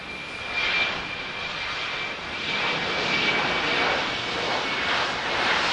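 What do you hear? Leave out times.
Boeing 767-300ER's twin turbofan engines at takeoff power as the jet rolls, lifts off and climbs away.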